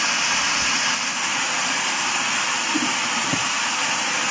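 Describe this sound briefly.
Electric food processor running steadily, its blade churning a mayonnaise mixture of eggs and soybean oil as it thickens.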